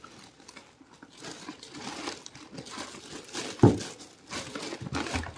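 A plastic bag crinkling and rustling irregularly as hands rummage through it, with one short thump about three and a half seconds in.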